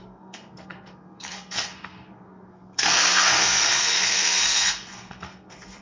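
Cordless ratchet with a 10 mm socket running for about two seconds, starting about three seconds in, as it loosens a muffler clamp bolt. A few light clicks and taps of the tool being fitted to the bolt come before it.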